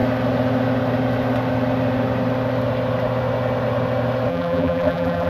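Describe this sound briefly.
Steady hum of a kitchen exhaust fan running, several fixed tones over a even whir, with no change in pitch or level.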